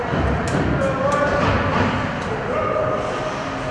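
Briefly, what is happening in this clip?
Ice rink ambience during a stoppage in play: faint distant voices and calls from players, with scattered light taps and clicks of sticks and skates on the ice.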